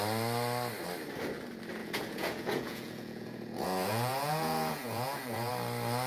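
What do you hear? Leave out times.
Petrol chainsaw cutting through a tree branch.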